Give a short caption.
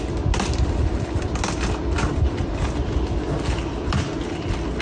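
Scattered, irregular clicks and light knocks of sawmill parts and hardware being handled inside a wooden shipping crate.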